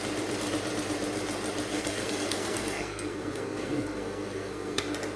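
Sewing machine stitching a seam at speed, then stopping about halfway through. A steady low hum carries on afterwards, with a few light clicks near the end.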